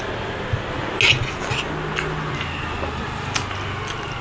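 A metal spoon clinks sharply once against a steel plate about a second in, with a few faint clicks of cutlery around it.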